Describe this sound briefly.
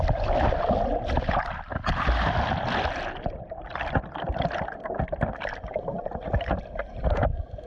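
Water splashing and gurgling close to the microphone in rapid, irregular bursts, over a steady rush of falling water from the waterfall.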